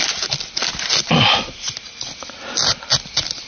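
Scattered rustling, scraping and crunching of earth and leaves being dug and handled by hand. A short low grunt with a falling pitch comes about a second in.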